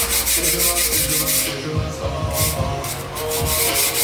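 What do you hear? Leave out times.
Steel wire brush scrubbed quickly back and forth across the teeth of a metal file to clean it.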